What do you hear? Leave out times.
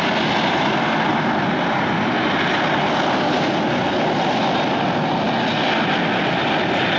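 Skymark Boeing 737-800's twin CFM56 turbofan engines running loud and steady for takeoff.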